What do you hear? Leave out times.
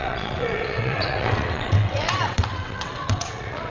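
Basketball game sounds echoing in a large gym: a ball bouncing on the hardwood court, with many short knocks, amid indistinct voices of players and spectators calling out.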